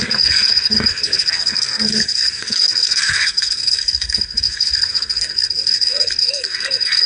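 Crickets trilling steadily at one high pitch, with a few faint knocks of handling. A short run of faint rising-and-falling calls comes near the end.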